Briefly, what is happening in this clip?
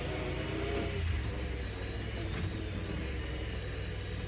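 Honda Pioneer 1000-5 side-by-side's parallel-twin engine running under way, a steady low drone with a few short knocks and rattles from the cab.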